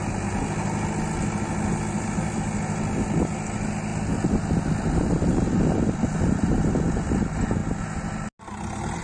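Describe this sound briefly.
Sonalika tractor's diesel engine running steadily under load as it pulls a tine cultivator through the soil.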